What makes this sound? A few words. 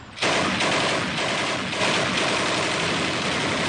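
machine gun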